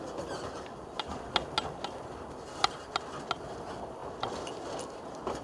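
Narrow-gauge railway carriage rolling along: a faint low rumble of the running gear with a scattering of sharp, irregular clicks and knocks.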